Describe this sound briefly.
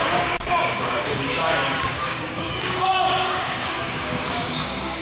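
A basketball bouncing on a hardwood gym floor amid the echoing shouts and chatter of players and spectators in a large hall.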